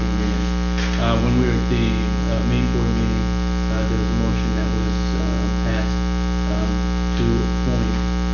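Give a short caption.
Steady electrical mains hum with its stack of overtones throughout, fairly loud. Faint, indistinct low voices come and go underneath.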